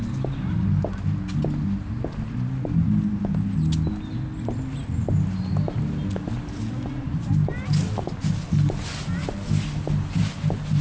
ein Sonntag mit Kunst im Marzili
jezt Kunst im Marzili 2011, Soundcheck und Sonnenbädeler und Vernissagler.innen in der Nachsaison. Der Nebel schwebt, die Sonne strahlt, der Rundgang kann beginnen.